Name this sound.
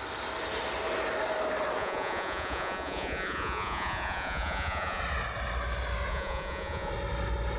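electric ducted fan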